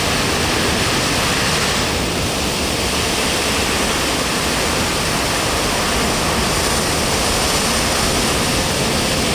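Fountain jets spraying and water splashing down onto the paved square, a steady, even rush of falling water.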